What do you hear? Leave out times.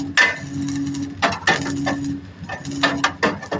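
Hand hammer striking the sheet-metal front panel of a truck cab as it is beaten out.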